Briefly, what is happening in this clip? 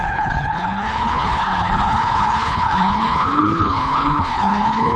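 Toyota Chaser (JZX100) drifting, its tyres squealing in a steady high tone.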